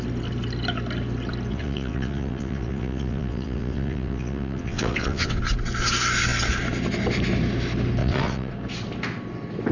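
Refrigerator door water dispenser running into a glass: a steady hum with water pouring. The pour gets louder with a few clicks about five seconds in, and the dispenser shuts off with a click about eight seconds in.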